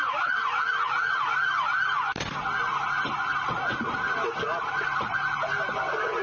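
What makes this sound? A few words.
police siren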